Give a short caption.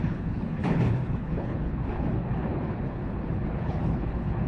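Toronto subway H6 train running through a tunnel, heard from the front car: a steady rumble with a motor hum.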